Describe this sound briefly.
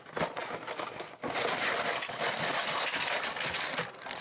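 A LEGO set's cardboard box being opened and its contents pulled out: cardboard rustling and plastic bags of bricks crinkling and rattling. The contents are packed tight.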